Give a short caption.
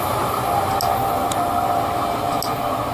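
Freight train rolling away on the track, its wheel rumble slowly fading.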